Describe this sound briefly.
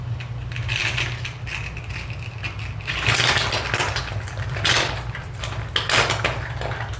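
Pressurised, over-fermented guacamole hissing and sputtering out of a glass jar in a series of bursts as the metal screw lid is loosened, the carbonation from fermentation forcing the mash out around the lid.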